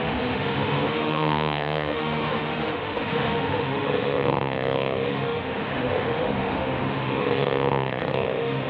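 A small car and a motorcycle running hard around the near-vertical wooden wall of a well-of-death pit. Their engines make a loud, continuous drone whose pitch rises and falls every few seconds as they sweep around.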